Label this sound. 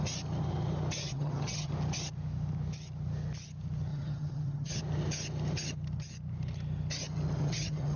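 spray paint can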